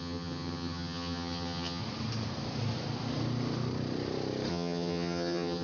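A motor vehicle engine running, growing louder to a peak about three and a half to four and a half seconds in and then fading.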